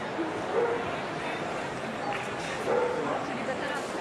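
A dog barks twice, briefly, about a second in and again around three seconds in, over steady crowd chatter.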